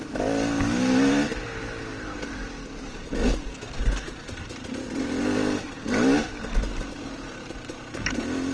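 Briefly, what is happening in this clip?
Dirt bike engine revving up and dropping back over and over as it is ridden on a trail.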